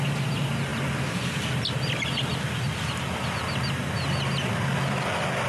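Newly hatched chicks peeping in a brooder: a run of short, high peeps in the middle, over a steady low hum.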